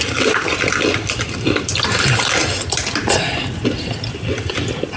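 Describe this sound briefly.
Someone chewing and biting into a chicken wing close to the microphone, with irregular small crunches and mouth clicks.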